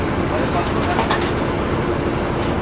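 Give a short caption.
Inside a NABI 40-SFW diesel transit bus.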